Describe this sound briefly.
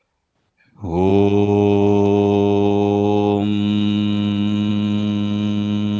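A man chanting one long, low Om.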